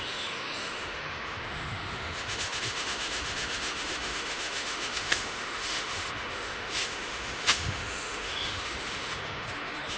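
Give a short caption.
A small pen knife scraping along a freshly cut hazel stick.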